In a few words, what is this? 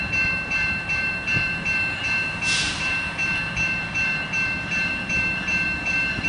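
crossing bell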